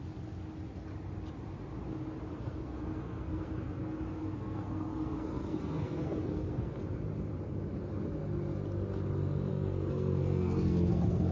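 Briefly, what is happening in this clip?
Passing car traffic on wet streets: engines and tyre noise on the wet road.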